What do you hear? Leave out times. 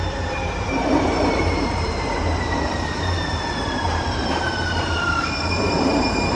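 A Siemens S200 light rail vehicle pulls into an underground station. It runs with a steady low rumble of wheels on rail, and several thin whining tones fall slowly in pitch as it slows.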